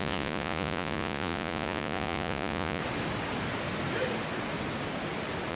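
Steady rush of ocean surf breaking on the beach, an even wash of noise with no distinct strikes.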